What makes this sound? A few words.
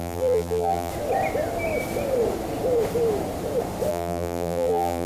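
bird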